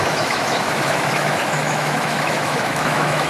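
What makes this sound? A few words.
river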